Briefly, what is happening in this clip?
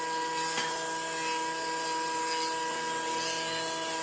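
An electric power tool running steadily with a constant whine.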